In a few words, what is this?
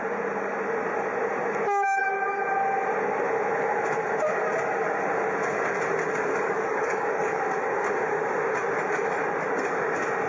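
train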